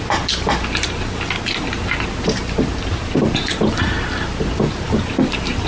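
Close-miked chewing of snow crab meat, with scattered small clicks and crackles as crab leg shell and meat are picked apart by hand.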